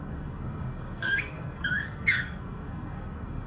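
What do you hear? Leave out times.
Cockatiel chirping.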